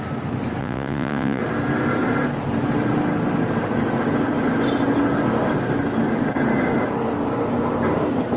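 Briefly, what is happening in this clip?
A steady mechanical rumble with faint humming tones and a few small clicks.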